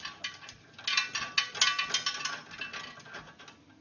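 Quick run of metallic clicks and clinks, densest from about a second in until near the end, as the bottom guide-pin bolt of a W204 Mercedes C-Class front brake caliper is undone with a hand tool.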